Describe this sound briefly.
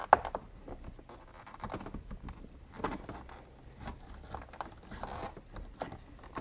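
Irregular small plastic clicks, taps and rustling as a C5 Corvette sun visor's pivot mount and trim are worked loose by hand and with a small flathead screwdriver.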